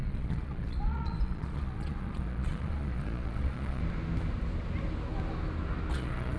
NATIONAL TAIWAN UNIVERSITY COLLEGE OF MEDICINE - Next to the stadium
Next to the stadium, Basketball, Tennis, Environmental Noise, Traffic Sound
Sony PCM D100 + Soundman OKM II